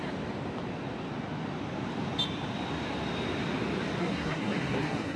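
Steady city road traffic noise from passing vehicles, with one short sharp click about halfway through, followed by a brief high ringing tone.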